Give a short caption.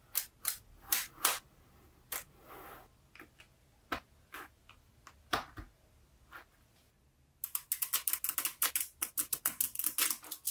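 Small magnetic balls clicking against each other as they are pressed into a flat sheet and handled: scattered single clicks.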